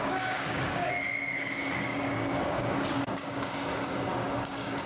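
Ice hockey game sounds: sharp clacks of sticks and puck and shouting voices over a steady low arena hum, with a high held tone lasting about a second and a half about a second in.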